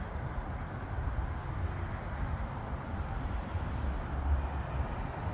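Business jet engines running on the airfield: a steady roar with a deep rumble, and a faint high whine about halfway through.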